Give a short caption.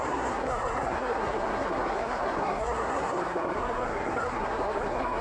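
Steady rush of a shallow mountain river flowing over stones.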